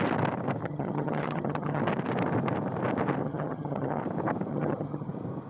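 Wind buffeting the microphone of a moving motorcycle in uneven gusts, over the steady rush of the ride. It eases a little near the end.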